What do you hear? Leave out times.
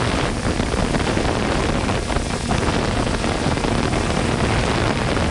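3DR Solo quadcopter's motors and propellers running steadily, heard from on board the drone, with a low hum that fades in and out and wind rushing on the microphone.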